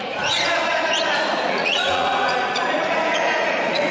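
Sneakers squeaking on an indoor court floor: three short rising squeaks in the first two seconds and a few fainter ones after. Players' and onlookers' voices echo in the gym hall throughout.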